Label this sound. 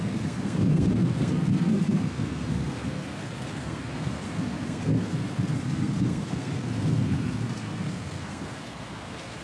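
thunderstorm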